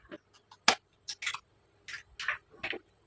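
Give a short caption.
Raw eggs being cracked against a bowl one after another: irregular sharp clicks and taps of breaking shell, with a few louder knocks spread through.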